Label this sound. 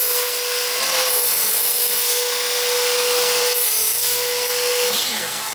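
power tools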